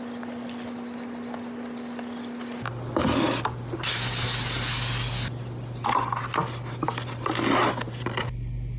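A Nongshim instant noodle cup knocked down on a table about three seconds in, then its wrapping and paper lid torn and peeled: a long rasping tear, then a run of crinkles and small clicks.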